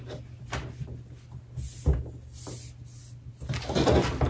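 Hard plastic snap-on laptop case shell being handled and pressed onto an aluminium MacBook Pro lid: scattered light knocks and clicks of plastic on metal, the sharpest about halfway through, then a stretch of rubbing and scraping near the end as the shell is pushed along the lid.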